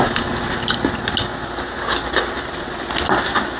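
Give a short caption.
Eating sounds of crispy fried tilapia: many sharp, irregular crunches, bites and chewing, with the fried skin and fins being torn apart by hand.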